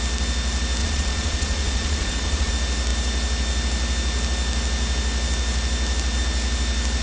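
Steady low electrical hum with faint hiss and a thin high whine from a blank stretch of videotape playing back, with no other sound.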